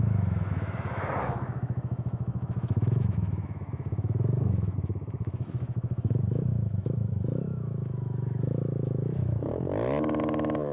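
Small single-cylinder motorcycle engine revving up and dropping back several times as the clutch is popped to lift the front wheel for a wheelie, with wind rush about a second in and some clatter. Near the end the revs swoop up and then fall away.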